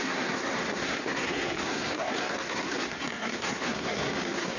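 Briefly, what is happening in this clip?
Crowd of spectators applauding, a dense steady clatter of many hands clapping at once.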